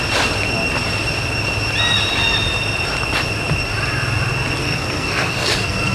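Outdoor ambience: a steady, high insect drone, with a few faint clicks and a short chirp about two seconds in.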